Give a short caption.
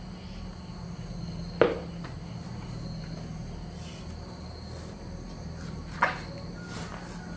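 A child pulling off rubber boots and stepping into sandals on a dirt floor.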